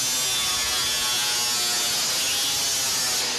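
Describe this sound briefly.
Angle grinder running loud against the steel of a fender's weld seam, grinding it down.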